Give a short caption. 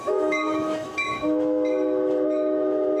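An NJ Transit passenger train passing close by at speed.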